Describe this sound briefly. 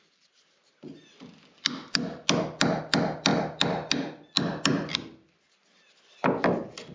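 A hammer tapping a wide flat steel blade into wood at the corner of a window rough opening, paring the wood away.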